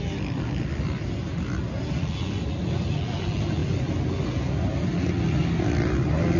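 Motocross bike engines running as a dense, steady rumble, growing slightly louder toward the end.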